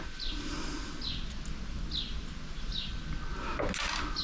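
A bird chirping over and over, short notes that slide downward, about one a second. Near the end come a few sharp metallic clicks of pliers and small metal clips being handled.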